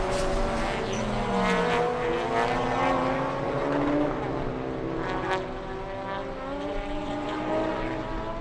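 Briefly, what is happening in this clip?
Several race car engines revving at once, their overlapping notes rising and falling as the cars accelerate and lift.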